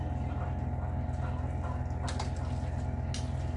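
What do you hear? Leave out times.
Steady low hum, with a thick chicken-and-biscuit mixture being scraped from a glass mixing bowl into a glass baking dish.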